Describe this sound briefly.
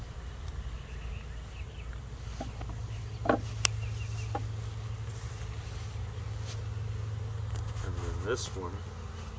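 Honeybees buzzing around an opened hive, a steady low hum, with scattered clicks and knocks as the wooden frames are handled.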